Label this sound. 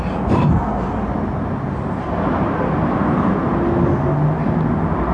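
background noise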